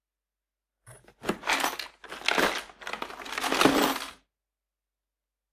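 Toolbox being opened or shut, its lid, latches and contents clattering in a short series of bursts over about three seconds, loudest near the end, then stopping abruptly.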